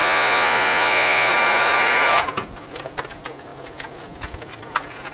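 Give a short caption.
Electric heat gun blowing with a steady hiss and a faint whine while shrinking heat-shrink tubing over wiring connectors.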